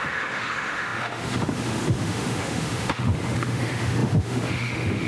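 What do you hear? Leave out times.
Steady rushing background noise with a constant low hum, with a few soft knocks.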